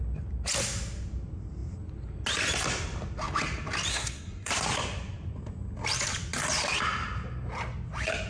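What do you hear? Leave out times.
Nested plastic segments of a 3D-printed print-in-place collapsing drill sword sliding and clacking as it is flicked out and collapsed, in about half a dozen short, sharp clattering bursts.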